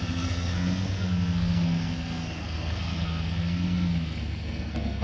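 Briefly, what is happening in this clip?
Heavy diesel engines of a loaded ten-wheel dump truck pulling away and a Volvo crawler excavator working: a steady low drone whose pitch rises and falls in repeated surges, with a faint wavering whine above it.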